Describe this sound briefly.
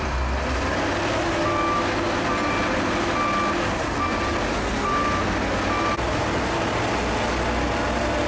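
Crawler bulldozer diesel engine running steadily under load while pushing earth.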